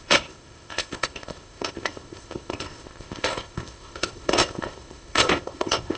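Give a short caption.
A new motorcycle front tire being worked over the rim of its wheel by hand: irregular rubber creaks, scrapes and knocks against the rim, with a few sharper knocks.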